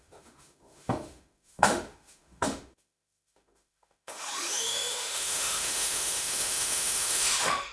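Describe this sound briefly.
Several sharp wooden knocks.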